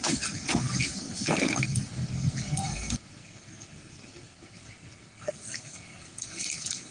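Wet splashing, dripping and sharp slaps from a freshly caught crucian carp being landed and handled in the water. The splashing stops abruptly about two and a half seconds in, leaving only faint scattered drips and clicks.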